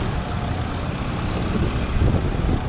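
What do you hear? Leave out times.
Street traffic noise: vehicle engines running and passing, with a steady low rumble and a few short knocks.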